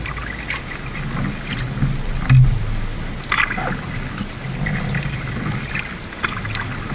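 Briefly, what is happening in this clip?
Kayak being paddled: paddle blades dipping and dripping stroke after stroke.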